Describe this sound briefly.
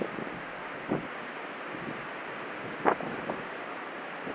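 Wind buffeting the microphone over the steady wash of surf from a rough sea.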